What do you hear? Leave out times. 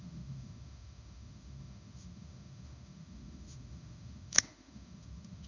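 Handling of a removed metal turbo oil line with banjo fittings.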